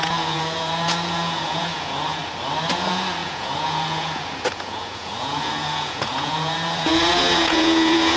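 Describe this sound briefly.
Hand hoe chopping into dry, clumpy soil.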